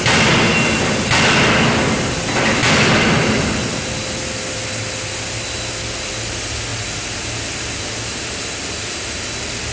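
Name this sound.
forging hammer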